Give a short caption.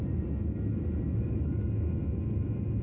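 An airliner's jet engines, heard from inside the cabin, spooling up to takeoff thrust.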